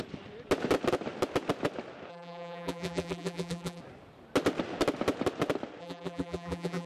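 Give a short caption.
Royal Fireworks 'Big Box' fireworks cake firing in volleys.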